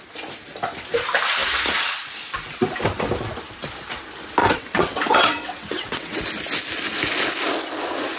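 A pot and bowl knocking and clinking as they are handled, then uncooked rice scooped from a plastic-bag-lined bucket with a bowl: a steady rustling hiss of grains against the bowl and bag over the last few seconds.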